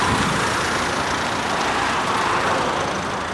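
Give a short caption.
Car moving close by on a dirt lot.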